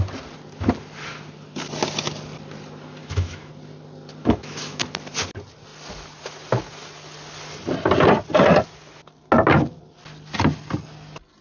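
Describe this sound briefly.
Kitchen handling sounds at a small counter as çiğ köfte wraps are made.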